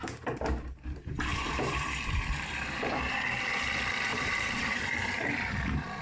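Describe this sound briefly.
Bosch front-loading washing machine.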